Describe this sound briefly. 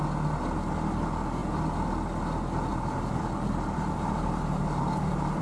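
UAZ flatbed truck's engine running under way, heard from inside the cab: a steady low drone whose pitch shifts a few times as it drives.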